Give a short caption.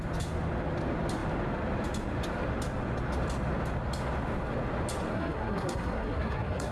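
Diesel locomotive rumble from a slow-moving Amtrak GP15D switcher and its trailing GP38-3, with short sharp high clicks scattered throughout.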